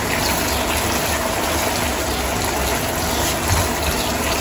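Pasta and sauce simmering in a frying pan while a spatula stirs through it: a low, steady wet bubbling.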